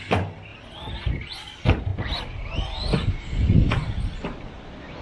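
The 2850-size 5300kv brushless motor of an LC Racing LC12B1 1/12-scale RC buggy whines in repeated rising bursts as the throttle is worked. Several sharp knocks come as the car hits and lands off the track's ramps.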